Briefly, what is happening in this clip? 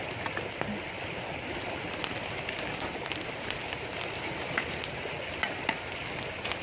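Wood campfire crackling, with irregular sharp pops and snaps.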